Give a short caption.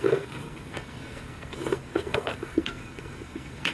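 A shoulder bag being handled and put on: rustling of the strap and clothing.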